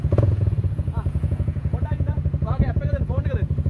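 Honda CRF250L single-cylinder dirt bike engine idling steadily, with even firing pulses.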